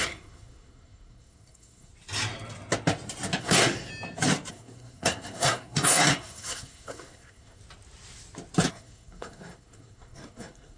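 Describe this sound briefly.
Metal clanking and scraping as the cast-iron lid rings of a wood cookstove are lifted off and a metal mess tin of rice is set on a trivet over the fire.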